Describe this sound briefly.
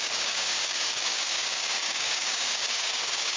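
Steady splashing hiss of a narrow stream of water falling into a shallow pool, an artificial waterfall.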